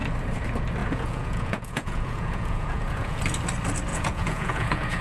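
Motor vehicle engine running steadily, a low rumble, with a short dip in level about two seconds in.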